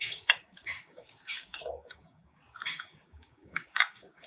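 Light, irregular clicks and scrapes of small carburetor parts being handled: the float bowl and its spring on a Bendix Zenith carburetor.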